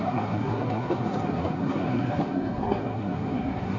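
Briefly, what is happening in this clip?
British Rail Mark 2 passenger coaches rolling past at a station platform, the wheels clattering over rail joints in a steady, loud run of train noise.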